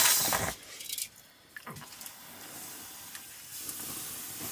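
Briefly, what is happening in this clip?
Liquid dripping and trickling from a tilted metal bowl into an aluminium pot over a wood fire.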